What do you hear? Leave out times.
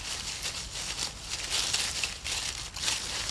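Hands scrabbling and digging through dry fallen leaves: an irregular run of crackling, crunching rustles with sharper snaps now and then.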